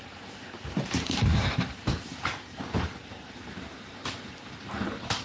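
Whirlpool WFO3P33DLXUK dishwasher running its 65 °C full cycle, giving a series of irregular knocks and thuds, the loudest a heavy thud about a second in, with single sharper strikes spread through the rest over a quiet background.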